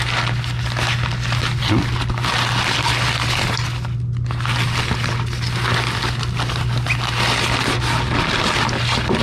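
Black nylon Starlink dish backpack sleeve being unfolded and spread out by hand, its fabric rustling and crinkling irregularly, with a short lull about three and a half seconds in.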